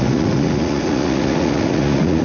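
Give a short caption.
Motorcycle engine pulling away.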